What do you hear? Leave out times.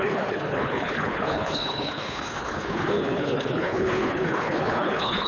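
Table tennis rally: the ball clicking back and forth off the paddles and the table in a large, echoing hall, over a steady background of indistinct voices.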